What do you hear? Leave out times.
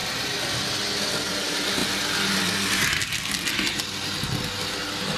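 A Lionel PRR speeder, a small motorized O-gauge track car, running on three-rail track.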